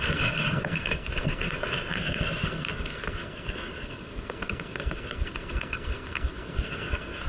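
Water lapping and splashing around a stand-up paddleboard, with scattered light clicks and the whir of a Shimano Stradic 4000 spinning reel being cranked. The sound is louder in the first half.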